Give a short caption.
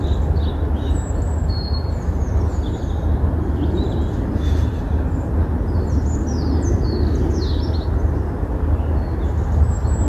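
Small birds chirping and singing at intervals over a steady low outdoor rumble.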